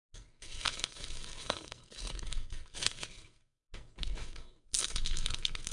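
Tape-sealed padded bubble mailer being torn open, then a clear plastic bag crinkling as the stack of cards inside is handled: a run of tearing, crinkling rustles with many small clicks, cut to dead silence twice, briefly at the start and again about three and a half seconds in.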